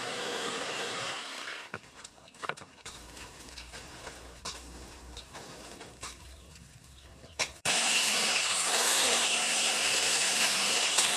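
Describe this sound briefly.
Electric jigsaw cutting a wooden handle blank, running steadily with two short breaks.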